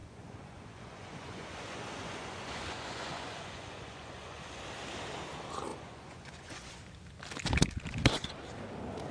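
Surf washing onto a sandy beach: a steady wash of waves that swells and then eases off. Near the end comes a short cluster of sharp knocks, the loudest sounds.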